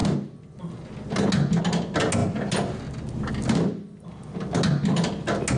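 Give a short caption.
Chiropractic drop table's section snapping down under a series of sacral drop thrusts.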